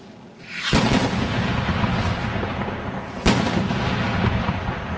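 Fireworks going off: a loud bang about a second in, then a dense wash of noise from the bursts, and a second sharp bang about two and a half seconds later.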